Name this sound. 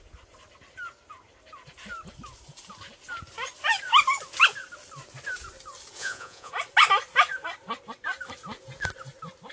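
dog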